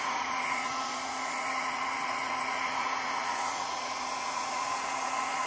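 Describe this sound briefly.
Small handheld hair dryer running steadily, blowing across wet alcohol ink: a constant rushing of air with a fixed, steady motor whine.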